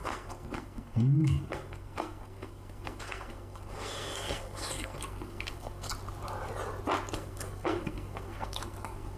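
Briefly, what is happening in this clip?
Close-miked eating: chewing and slurping chewy spicy jjolmyeon noodles and pork-belly rolls, with chopsticks clicking against the dishes.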